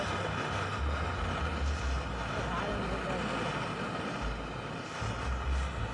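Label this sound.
gas flame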